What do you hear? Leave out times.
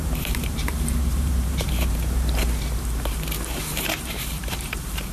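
Cat licking a dog's fur close up: irregular wet clicks and smacks of its tongue, over a low steady hum.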